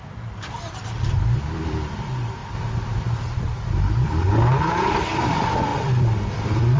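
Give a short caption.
Supercharged 3.0-litre V6 of a 2014 Jaguar XF blipped repeatedly from idle through its twin exhaust.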